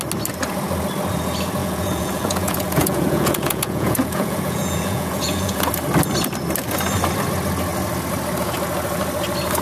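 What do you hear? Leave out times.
Small boat motor running steadily as the boat moves along, a constant low hum, with sharp clicks or knocks now and then.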